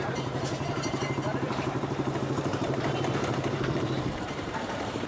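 A motor engine running steadily close by with a rapid even pulse, cutting out about four seconds in, with people's voices faintly in the background.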